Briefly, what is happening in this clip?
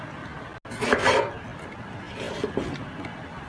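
Kitchen knife cutting eggplant on a wooden cutting board.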